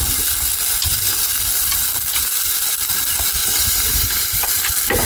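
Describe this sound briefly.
Pieces of meat sizzling in a grill pan over a portable gas stove: a steady faint hiss with scattered small crackles.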